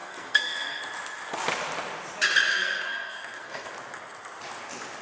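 Table tennis rally: the ball clicks sharply off bats and table, and two of the hits ring on briefly as a high ping.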